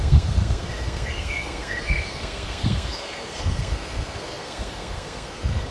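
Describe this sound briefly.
Outdoor woodland ambience: small birds calling.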